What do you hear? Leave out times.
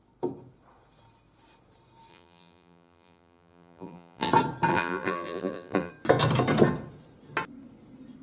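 Steel vise parts clinking, scraping and knocking against each other as they are handled and fitted together, with a bolt and wrench on the jaw. The sound comes in scattered clicks and short bursts of clatter.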